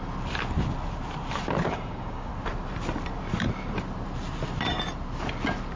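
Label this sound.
metal parts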